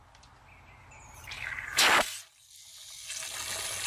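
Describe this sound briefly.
Water from a garden hose spray nozzle running into a plastic pump sprayer tank to dilute coil cleaner.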